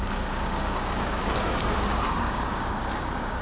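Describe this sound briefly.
Diesel engine of a compact earthmoving machine running steadily.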